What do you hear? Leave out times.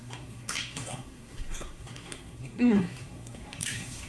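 Wet chewing and lip-smacking while eating rotisserie chicken in sauce, with fingers tearing the meat.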